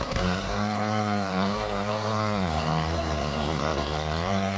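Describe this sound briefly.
Large two-stroke Stihl chainsaw cutting into a mahogany trunk on the back cut of a felling, running at high revs under load.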